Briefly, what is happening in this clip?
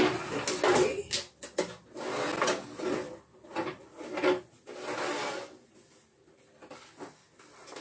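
Plastic clicks and knocks as the clear lid of a food processor's plastic blade storage box is handled.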